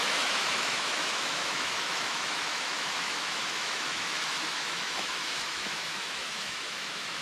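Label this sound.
running water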